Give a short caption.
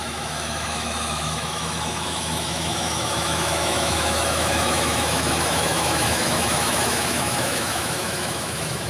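Kubota tractor's diesel engine running steadily under load while pulling a rotary tiller through flooded paddy mud.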